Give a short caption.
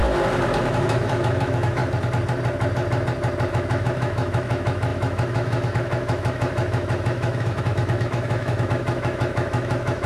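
A 2014 Gilera Runner SP 50 scooter's stock 50 cc two-stroke single-cylinder engine idling steadily.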